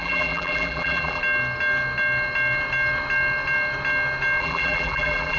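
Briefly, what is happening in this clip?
Level-crossing warning bells ringing steadily, with wind gusting on the microphone.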